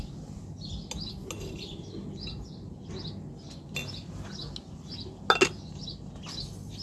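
Small birds chirping in short repeated calls, with a few sharp clicks, the loudest about five and a half seconds in.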